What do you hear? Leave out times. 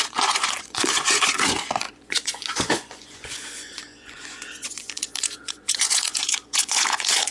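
Trading-card pack wrappers being torn open and crinkled by hand, with cards handled and shuffled.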